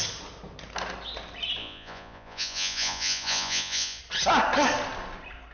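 A budgerigar squawking in protest as a hand grabs it, with a quick run of sharp squawks about halfway through and a wavering call near the end.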